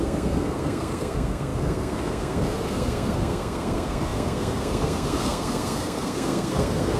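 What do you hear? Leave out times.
Steady noise of sea surf and wind, with wind rumbling on the microphone.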